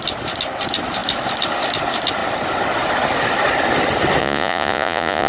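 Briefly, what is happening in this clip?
A Canon T5 DSLR shutter fires very loud right at the microphone: a few single shots.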